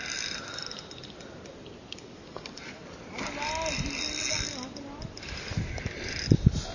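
Fishing reel being cranked in three short bursts, a fine whirring clicking of its gears, with a few low knocks near the end.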